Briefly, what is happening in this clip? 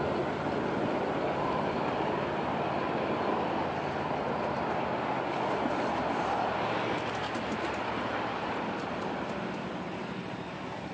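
Ride-on miniature train rolling along its narrow-gauge track, the wheels rumbling and clattering on the rails.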